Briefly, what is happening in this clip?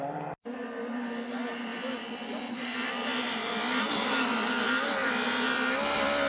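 Small front-wheel-drive rally cars, among them a Renault hatchback and a Ford Fiesta, driven flat out on a snow stage one after another, engines revving hard and rising and falling in pitch through gear changes and lifts. A hiss of tyres and thrown snow swells as each car passes.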